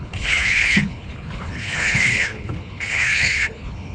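Hand trowel scraping across a rough rendered wall as it spreads a thick undercoat, in three sweeping strokes a little over a second apart.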